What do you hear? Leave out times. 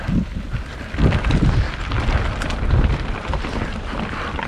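Mountain bike rolling over a rocky forest trail: tyres crunching on stones, with knocks and rattles from the bike over bumps.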